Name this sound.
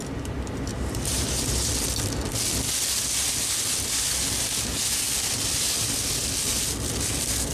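plastic bag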